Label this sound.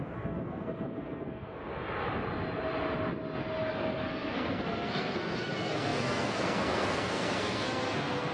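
jet airliner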